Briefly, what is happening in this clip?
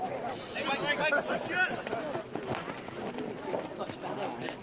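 Distant shouting voices of players calling across a grass shinty pitch.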